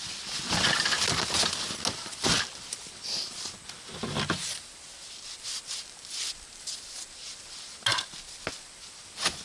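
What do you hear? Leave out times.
Gear being handled and unloaded from a plastic sled: scattered knocks and clunks, with rustling and brushing in between.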